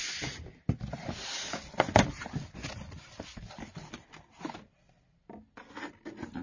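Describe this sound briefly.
Cardboard shipping boxes being handled, with flaps rustling and scraping, and lidded glass jam jars knocking and clinking against the cardboard dividers as they are set in and lifted out.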